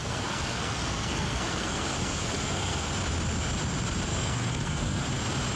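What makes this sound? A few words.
wind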